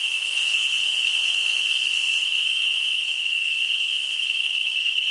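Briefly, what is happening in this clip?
Intruder alarm sounder holding one continuous high-pitched tone with a fast warble, over the hiss of security fog generators discharging fog.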